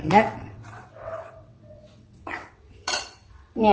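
Metal spoon stirring thick rice-and-jaggery batter in a glass bowl, then a small knock and one sharp clink of the spoon against the glass near the end.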